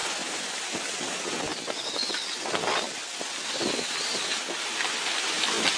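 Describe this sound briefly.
Heavy rain and strong wind: a steady, dense hiss of rain with irregular surges.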